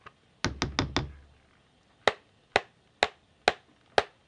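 Sharp knocks of a utensil tapped against the crock pot while clearing off thick soap batter: a quick cluster of four about a second in, then a steady knock about twice a second.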